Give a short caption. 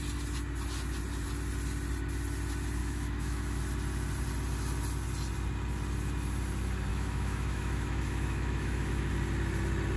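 Fendt 314 Vario tractor's four-cylinder diesel running steadily under load while driving a front-mounted power harrow through the soil.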